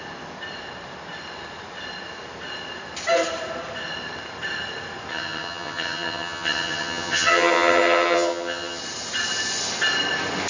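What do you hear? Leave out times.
A MARC commuter train's diesel locomotive sounds its multi-chime air horn as it approaches.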